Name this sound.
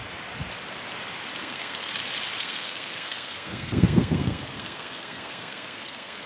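wind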